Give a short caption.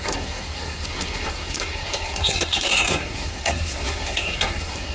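Tow vehicle's engine running steadily at low speed while it takes up tension on the tow bar, with a few sharp knocks and brief faint voices.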